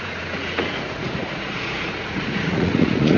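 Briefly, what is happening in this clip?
Nissan Patrol SUV driving along a dirt road: a steady low engine hum under wind rushing over the microphone.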